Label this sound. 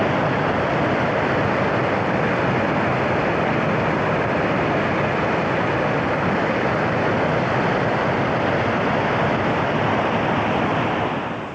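running water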